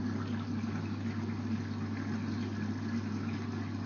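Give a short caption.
Candy front-loading washing machine taking in water for a rinse: steady trickling of water into the drum over a constant low hum.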